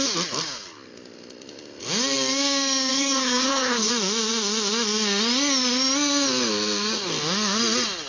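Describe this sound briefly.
Two-stroke chainsaw revved to full throttle and cutting into the base of a large tree trunk, its high engine note sagging and recovering as the chain bites into the wood.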